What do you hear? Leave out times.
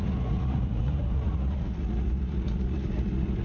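Irisbus Citelis Line city bus engine idling close by: a loud, steady low rumble.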